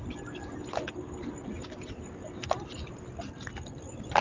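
A few faint, scattered sharp clicks and taps over a quiet background, with a faint steady high tone.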